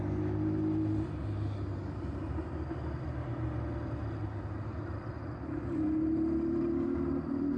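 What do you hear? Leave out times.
Road traffic passing along a junction: a steady rumble of engines and tyres.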